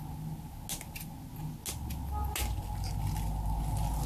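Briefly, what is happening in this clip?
Scissors cutting into a soft rubber dinosaur toy: a few sharp snips and crunches over low handling noise.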